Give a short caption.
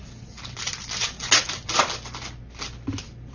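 Foil wrappers of 2019 Phoenix Football card packs being torn open and crinkled by hand, in irregular bursts of crinkling and tearing.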